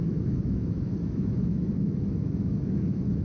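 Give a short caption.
Steady low cabin drone inside an Embraer ERJ-190SR in flight: its GE CF34-10E turbofan engines and the airflow over the fuselage, heard from a seat beside the wing, with most of the sound deep and even.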